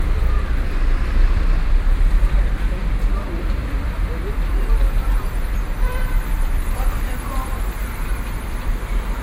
Fuxing Road, Shanghai - At intersection
Walking on the road, Pedestrians, Traffic Sound, Binaural recording, Zoom H6+ Soundman OKM II
26 November 2013, ~18:00